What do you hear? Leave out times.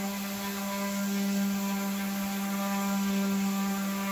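Electric random orbit sander running steadily against a wooden cabinet panel, a faint, even hum.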